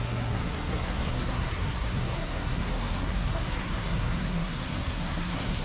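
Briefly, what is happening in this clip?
Heavy rain pouring onto the street and pavement: a loud, steady hiss. A low rumble of road traffic runs underneath.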